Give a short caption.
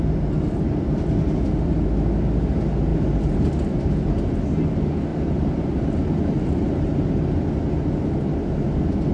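Double-decker bus engine heard from inside the bus.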